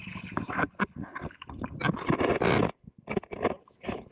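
Shallow seawater splashing and sloshing as a wader pushes a shrimp net through it, in irregular surges with the loudest about two and a half seconds in.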